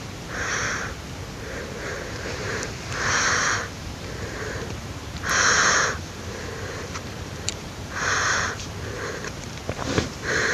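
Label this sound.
breathing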